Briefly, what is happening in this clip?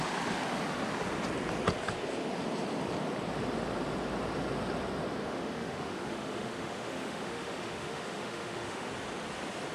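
Shallow mountain river running over stones and boulders, a steady rushing of water.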